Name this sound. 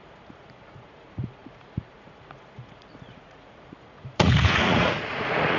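rifle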